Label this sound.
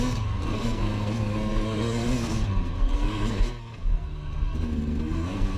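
dirt bike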